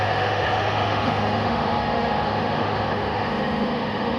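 Diesel engines of two tractors, a Farmtrac 60 and a Sonalika RX, running steadily under full load as they pull against each other, chained back to back in a tug of war.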